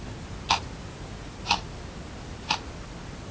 Sound effects > Human sounds and actions
Steady ticking of a small clock, mechanical and rhythmic.
clock, foley, mechanical, tick, ticking